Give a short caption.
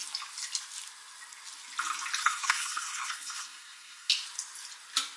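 Wet squishing and scraping of a ground-meat patty mixture being scooped from a stainless steel bowl with a spoon and pressed into patties, with small sharp clicks of the spoon on the bowl.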